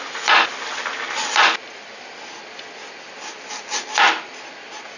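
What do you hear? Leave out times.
Kitchen knife chopping vegetables on a plastic cutting board. There are a few scattered strokes.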